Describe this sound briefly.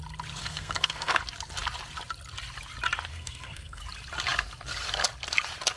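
Palm nut pulp squeezed and worked by hand in a perforated aluminium pot, the extracted palm fruit juice dripping and trickling through the holes into a plastic bowl, wet squelches mixed with drips.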